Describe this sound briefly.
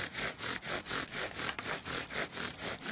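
Bow drill: a Bradford pear spindle spun by the bow in a Bradford pear hearth board, grinding in rapid, even back-and-forth strokes without a break. The socket is being worked hot enough to smoke.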